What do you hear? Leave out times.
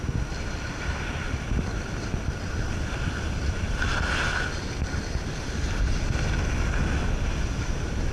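Skis sliding and scraping over packed snow, with wind rumbling on the microphone.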